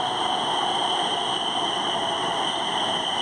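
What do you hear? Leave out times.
Electric Pune Metro train running into an elevated station platform and slowing to a stop.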